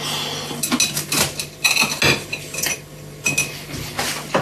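Metal table knife clinking and scraping against a ceramic plate while cutting through a crumb-coated haggis bonbon: a run of short, sharp clinks, the loudest about two seconds in. Near the end the cutlery is set down with a few lighter clinks.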